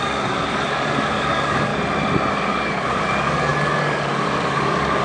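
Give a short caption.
Farm tractor's diesel engine running under varying load, its note rising and falling as the revs change.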